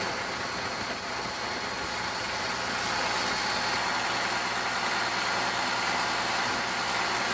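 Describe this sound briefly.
Boat motor running steadily while the boat is under way, with constant wind and water noise.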